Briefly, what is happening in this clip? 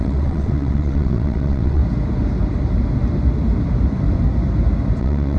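Jet airliner cabin noise on the landing approach: a steady low rumble of engines and airflow with a faint hum, heard from inside the cabin at a window seat.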